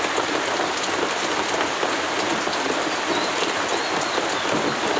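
Steady rain falling: an even hiss with small scattered drip ticks.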